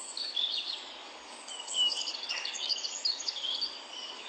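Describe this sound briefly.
Many small birds chirping and trilling all through, over a steady hiss.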